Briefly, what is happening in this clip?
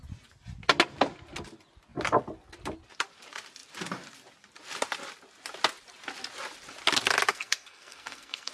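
Bamboo poles and roof panels of a bamboo-and-thatch coop being pulled apart and dropped by hand: irregular knocks, cracks and scraping, with dry thatch rustling.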